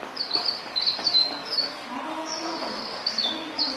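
Bird chirping: short, high chirps in quick runs, each run stepping down in pitch, with indistinct voices underneath.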